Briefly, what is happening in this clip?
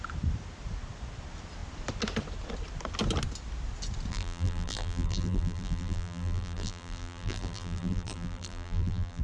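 Hard objects being handled and rummaged through: irregular clinks, clanks and knocks, some of them metallic, over a steady low rumble.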